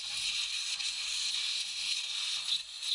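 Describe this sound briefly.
Compressed-air blow gun blowing down the top of the engine.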